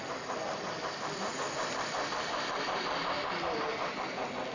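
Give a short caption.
Model freight train cars rolling past on a model railroad layout, their wheels clicking rapidly and evenly over the track joints under a steady running rumble.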